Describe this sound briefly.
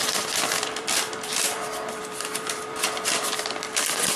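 Paper instruction manual and a small cardboard box being handled.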